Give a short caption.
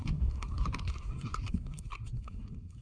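Hands unhooking a redfish: scattered small clicks and taps from the hook and lure being worked out of the fish's mouth, over a steady low rumble.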